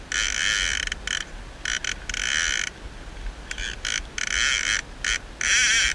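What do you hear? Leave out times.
Fly reel's ratchet buzzing in a string of stop-start runs as a hooked salmon pulls line off it, the buzz speeding and slowing with the pull.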